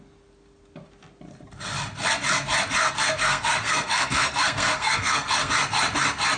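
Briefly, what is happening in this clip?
Hacksaw cutting through a bicycle seat post held in a vise, in quick steady back-and-forth strokes.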